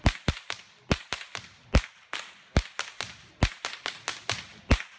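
A whip being cracked again and again in quick rhythmic runs, about twenty sharp cracks, some much louder than others.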